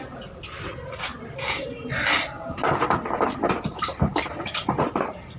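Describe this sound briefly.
A knife blade scraping and cutting the edges of a wet slab of soft slate stone in a basin of muddy water, with small splashes and drips.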